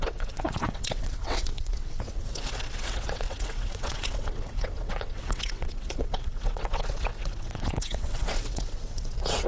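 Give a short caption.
Close-miked eating sounds: biting into and chewing a soft, powder-dusted cream-filled cake, with irregular small crackles and clicks throughout. The clear plastic food gloves crinkle as her hands squeeze the cake.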